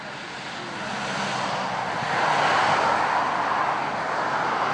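Police patrol car driving past on a road. The tyre and engine noise swells, is loudest about two and a half seconds in, then eases off near the end.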